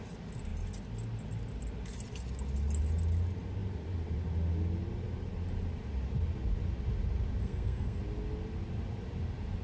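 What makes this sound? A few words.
car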